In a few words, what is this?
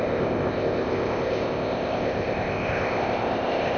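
road traffic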